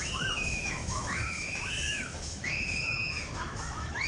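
Riders screaming on a fairground ride: three long, high shrieks, each a little under a second, one after another over a steady low rumble.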